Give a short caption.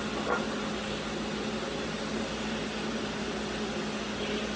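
Steady household hum and hiss of a running fan-like machine.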